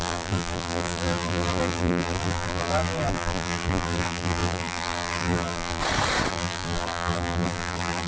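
A hand in a plastic bag working loose, crumbly soil and compost: scattered small crunches and crackles of soil and plastic. Faint voices murmur in the background.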